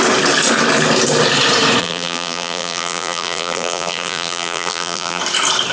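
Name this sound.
pouring water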